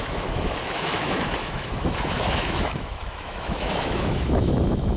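Choppy loch waves washing and splashing over the shoreline, with wind buffeting the microphone. About four and a half seconds in, a heavy low wind rumble on the microphone takes over and grows louder.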